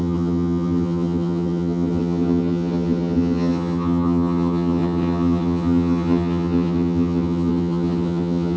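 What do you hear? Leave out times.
Briggs & Stratton LO206 single-cylinder four-stroke kart engine running hard, its pitch dropping and climbing again several times.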